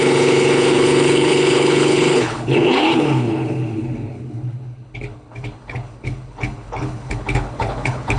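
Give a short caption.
Dodge Dart GT's engine held at high revs in a burnout, a loud steady engine note with the rear tyre spinning.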